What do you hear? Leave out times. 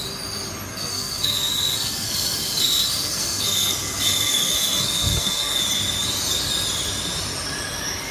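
Regional multiple-unit train running slowly alongside the platform.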